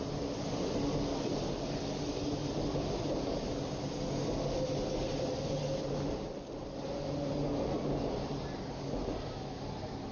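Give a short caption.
Shinkansen train pulling out of the platform.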